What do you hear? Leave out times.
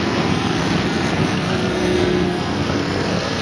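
A long column of cruiser motorcycles passing one after another, the engines of many bikes blending into a steady, continuous rumble.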